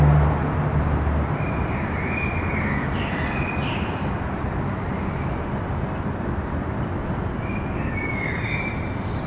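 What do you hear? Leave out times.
City dawn ambience: a steady wash of distant traffic.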